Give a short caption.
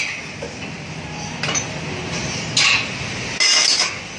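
Metal motorcycle exhaust pipes clanking and rattling against each other as they are handled in a pile.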